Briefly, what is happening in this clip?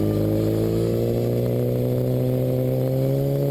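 Kawasaki ZX-10R inline-four sportbike engine running under way at moderate revs, with wind rush.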